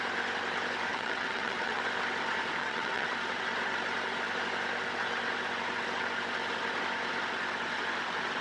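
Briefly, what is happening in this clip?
A motor running at a steady speed: an even, unchanging drone with several steady hum tones under a layer of noise.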